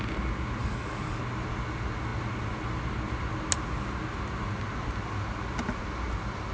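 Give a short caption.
Steady low rumble of a moving Amtrak Lake Shore Limited passenger car, heard from inside, with a few sharp clicks.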